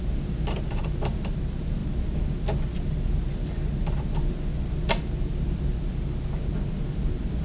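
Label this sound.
wrench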